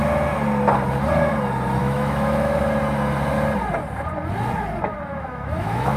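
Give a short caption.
Nissan FG-series gasoline forklift engine running, revved up and down several times.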